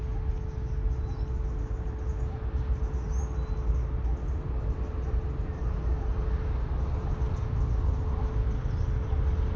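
Trackside ambience: a steady low rumble with a faint constant hum. A couple of faint bird chirps come about three and a half seconds in.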